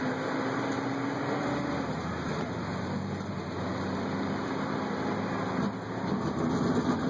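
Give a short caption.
Engine noise heard from inside a push truck's cab as it push-starts a winged sprint car on a dirt track.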